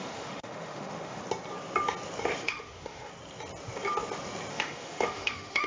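Chopped onion sizzling in hot oil in a pressure cooker, stirred with a steel spoon. From about one and a half seconds in, the spoon clinks and scrapes against the metal pot several times at irregular intervals.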